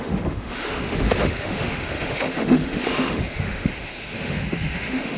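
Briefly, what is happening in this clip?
Mountain bike rolling fast over a dirt singletrack: tyre noise on the dirt and wind buffeting the camera microphone, with scattered clicks and knocks from the bike over the bumps.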